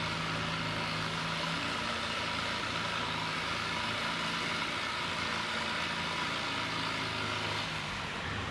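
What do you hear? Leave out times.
Massey-Harris 444 pulling tractor's engine running steadily while hitched to the pulling sled, its pitch shifting a little a few times.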